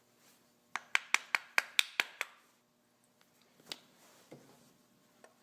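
Small metal carburetor parts clinking in a sheet-metal broiler pan: a quick run of about eight sharp, ringing taps over a second and a half, then a single clink about a second and a half later.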